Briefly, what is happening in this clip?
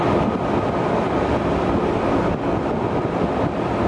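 Wind blowing across the microphone on a moving ferry's open deck over the steady rush of sea water, with a faint, steady high-pitched whine throughout.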